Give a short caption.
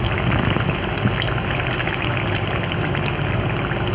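Cucur ringgit batter deep-frying in hot oil in a wok.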